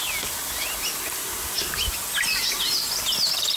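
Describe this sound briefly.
Birds calling in the bush: many short chirps and whistles, a quick rattling trill now and then, and a few sharper, louder calls.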